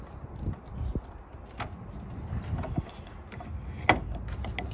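Hand screwdriver turning a screw into a screen-door crossbar bracket: scattered small clicks and taps, the sharpest about four seconds in, over a low rumble.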